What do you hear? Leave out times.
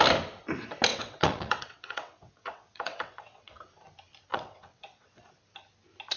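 Hand screwdriver working screws out of a turntable's wooden base, making irregular clicks, ticks and taps.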